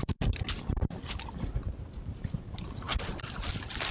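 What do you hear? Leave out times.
Trail camera being handled by a jaguar at close range: repeated knocks, scrapes and rubbing of fur against the camera housing and microphone, irregular sharp clicks over a constant low rumble.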